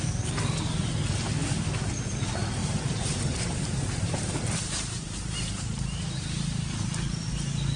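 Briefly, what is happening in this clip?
Macaques scuffling and walking on dry leaf litter, with light rustles and taps, over a steady low rumble. A few faint high chirps come and go.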